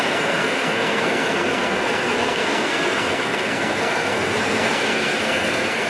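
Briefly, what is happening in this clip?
Koleje Mazowieckie EN57AKM electric multiple unit running past along the platform: a loud, steady rumble of wheels on rail with a faint steady whine.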